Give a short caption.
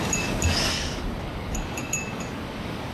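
Wind chime ringing in a few light, scattered tinkles over a faint steady background hiss.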